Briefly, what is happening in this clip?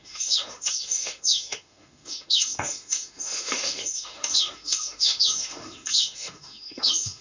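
Close-miked mukbang eating sounds.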